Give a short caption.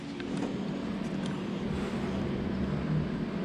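Light clicks and rattles of a plastic throttle housing and its cable being handled over a metal workbench, over a steady low machine hum.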